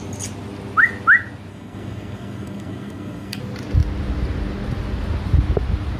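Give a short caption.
Two short rising whistled notes in quick succession, a person whistling, after a few light clicks and taps. Faint scattered taps follow.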